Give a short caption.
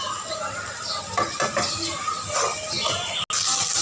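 A spatula scrapes and taps against a nonstick frying pan as chopped onion and garlic are stirred in butter, giving a few light clicks over a faint sizzle.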